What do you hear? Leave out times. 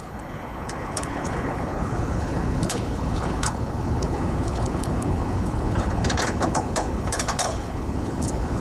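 Small metal clicks and taps at irregular intervals.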